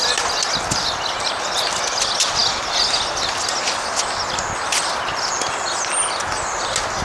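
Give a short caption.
Tennis ball hit back and forth in a rally.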